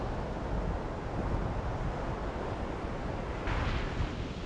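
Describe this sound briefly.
Surf breaking and washing up on a sandy beach, mixed with wind rumbling on the microphone.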